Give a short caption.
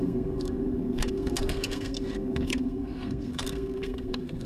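Irregular sharp clicks and light metallic rattles of a small mechanism being worked by hand.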